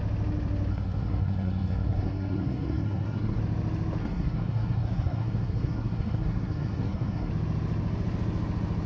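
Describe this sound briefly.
Wood-Mizer LT40 portable band sawmill running.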